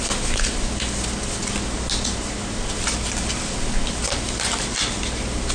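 Tarot cards being handled: soft, scattered card clicks and slides, with a few sharper snaps close together near the end.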